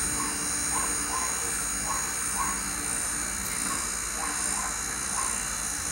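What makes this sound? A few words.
fridge compressor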